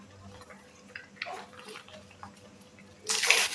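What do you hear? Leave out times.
Two people eating paper-wrapped egg rolls: faint mouth clicks and chewing.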